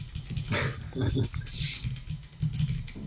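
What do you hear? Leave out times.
Typing on a computer keyboard: a run of light key clicks.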